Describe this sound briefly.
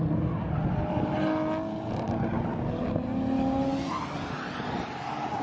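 Several drift cars sliding through corners: engines revving up and down over one another, with tyres squealing as they skid.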